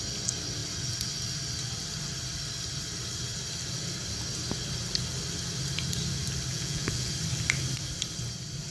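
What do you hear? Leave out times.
Potato-and-onion pakora batter deep-frying in hot cooking oil in a nonstick pan: steady sizzling and bubbling with scattered small crackles, over a low steady hum.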